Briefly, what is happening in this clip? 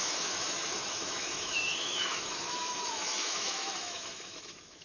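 Hot water poured into broken wheat roasted in hot ghee, hissing and spitting violently as it turns to steam.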